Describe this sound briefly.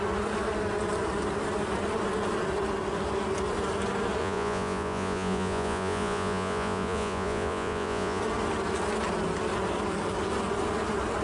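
Many bees buzzing together: a steady hum of wings at several pitches at once, with no pauses.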